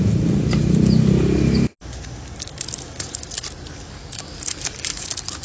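A roll of Mentos mints being torn open by hand, its wrapper crinkling and tearing in quick, crackly bursts. Before that, a steady low rumble stops abruptly about one and a half seconds in.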